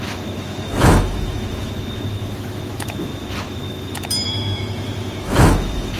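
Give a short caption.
Truck-mounted concrete pump and ready-mix truck running with a steady diesel drone while pumping concrete.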